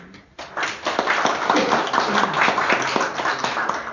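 Audience applauding, the clapping building up about a second in and carrying on to the end, with a single sharp knock at the very start.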